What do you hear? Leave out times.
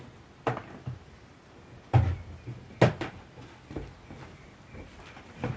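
Irregular knocks and clatters of objects being handled, about seven in all.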